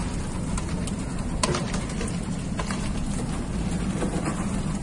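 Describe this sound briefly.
Large building fire burning.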